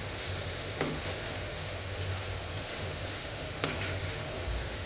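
Chicken pieces in fresh cream sizzling in a nonstick kadhai over a low gas flame as a wooden spatula stirs them, with two sharp knocks of the spatula against the pan, about a second in and again near four seconds.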